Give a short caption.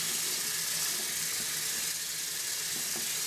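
Bathroom sink faucet running steadily, water splashing over a cuckoo clock movement being rinsed under it.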